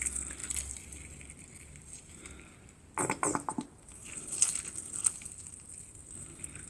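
Water poured from a small watering can into plastic cups of dry potting soil: faint soft trickling and patter as it soaks in, with a brief cluster of light knocks about three seconds in.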